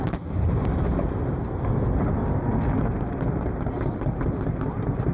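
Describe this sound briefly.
Aerial fireworks display: a dense, continuous run of shell bursts, with many sharp bangs and crackles.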